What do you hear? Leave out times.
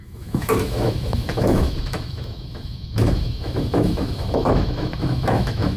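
Cheap residential deadbolt being forced by hand after hammer blows: irregular metallic clicks, knocks and rattles as the loose lock body is twisted around in the door to retract the bolt.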